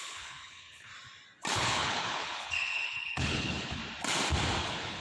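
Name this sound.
badminton racket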